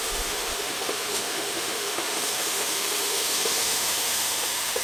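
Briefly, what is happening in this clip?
Crinkle-cut fries sizzling and bubbling in hot oil in an ANABAS KFM-2500 electric deep fryer.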